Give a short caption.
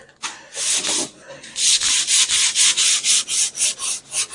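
Hand sanding the freshly routed edge of a wooden board with a sanding block.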